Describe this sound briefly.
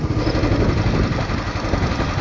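Royal Enfield Bullet 500's single-cylinder engine running steadily as the motorcycle is ridden.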